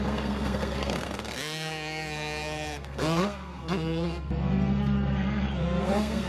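Dirt bike engine revving up and down as it is ridden round a motocross track, its pitch climbing and dropping through throttle changes, with quick sharp revs around the middle. A steady low hum runs underneath.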